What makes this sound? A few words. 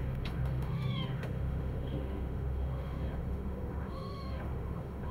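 kitten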